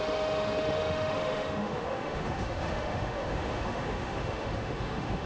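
Train horn held for about two seconds, then cut off, with a short second blast about two and a half seconds in, over the steady rumble of the moving train.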